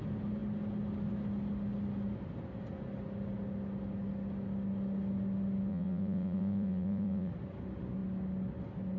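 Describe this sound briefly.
Dodge Charger V6 engine droning at a steady highway cruise, heard from inside the car over road and wind noise.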